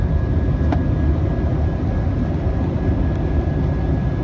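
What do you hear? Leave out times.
Cabin noise of an Airbus A320-232 climbing after takeoff, heard from a window seat beside the wing: its IAE V2500 turbofans and the airflow make a loud, steady rumble with a thin, steady whine on top.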